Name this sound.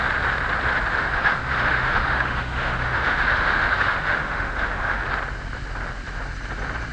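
motorcycle engine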